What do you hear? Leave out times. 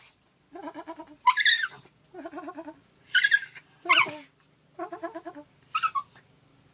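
Dog whining in a run of about ten short pitched cries, the last two longer and drawn out. It is whining to be taken out.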